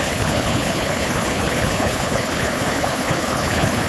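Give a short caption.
Whitewater river rapids rushing, a steady, unbroken noise of churning water.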